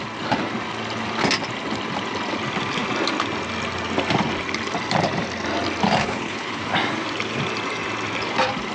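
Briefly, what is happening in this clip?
Water sloshing around a boat's hull and the leg of an idling Suzuki outboard, as a steady wash.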